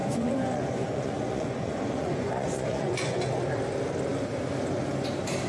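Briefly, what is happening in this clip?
Dining-room hubbub of background voices over a steady low hum, with a few sharp clinks of dishes and cutlery scattered through it.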